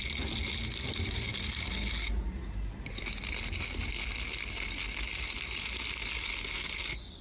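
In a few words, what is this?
wire brush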